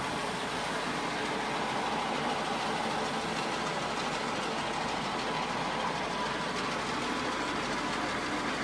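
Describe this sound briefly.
Small motor-driven flat-die pellet mill running steadily under load as it presses feed into pellets: a continuous mechanical running noise with a faint steady hum.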